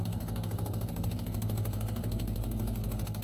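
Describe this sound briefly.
Jackhammer chipping hardened concrete out of a cement mixer truck's drum, running in long loud stretches.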